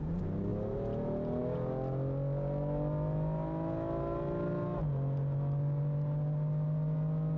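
BMW M4 Competition's twin-turbo straight-six with an M Performance rear silencer, heard from inside the cabin with the windows up, accelerating. The engine note rises for about five seconds and drops sharply at an upshift. It then holds fairly level and drops again at a second upshift about a second before the end.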